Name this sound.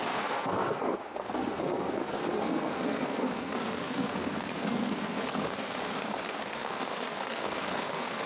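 rain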